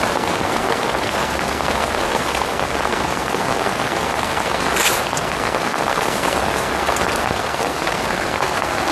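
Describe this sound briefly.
Steady rain falling, with a few isolated sharp clicks.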